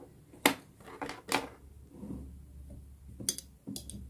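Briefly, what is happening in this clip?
Light clicks and clinks of watercolour supplies being handled: a glass water jar and a metal palette tin set down and moved.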